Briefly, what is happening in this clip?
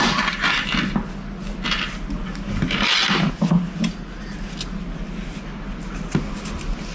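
Braided rope rustling and rubbing as it is pulled through a metal carabiner and worked into a knot by hand, with a few short sharp clicks of handling scattered through it.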